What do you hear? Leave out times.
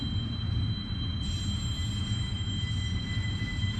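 Freight train rolling past: a steady low rumble of the cars on the rails, with high-pitched wheel squeal that holds several steady tones.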